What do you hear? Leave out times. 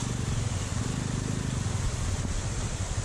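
Motorcycle engine running on the move, its low rumble rising and falling a little, with wind rushing over the microphone.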